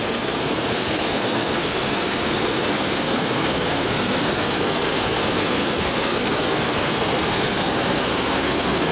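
A steady, even rushing noise with no distinct events, slowly growing louder.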